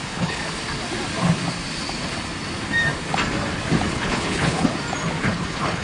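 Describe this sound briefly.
Steam locomotive C56 44 and its passenger coaches rolling slowly past, the wheels clicking over rail joints in a repeated rhythm.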